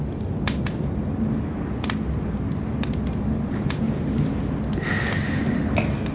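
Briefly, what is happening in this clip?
A person breathing.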